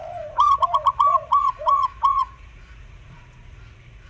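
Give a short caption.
Zebra doves (perkutut) cooing.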